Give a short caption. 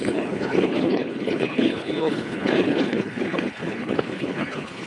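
Voices of players shouting and calling out on a football pitch.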